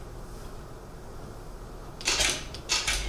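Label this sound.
camera shutter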